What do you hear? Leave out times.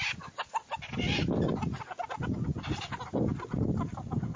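A flock of chickens clucking, with roosters crowing several times.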